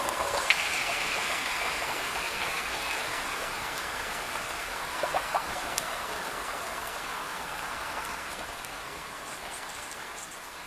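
Steady rain falling, an even hiss with a few sharper drop ticks about five seconds in, fading out gradually.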